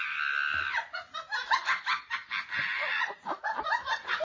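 A person laughing hard: rapid bursts of laughter broken by two long, high-pitched shrieks. Near the end the sound cuts abruptly to a steady held note.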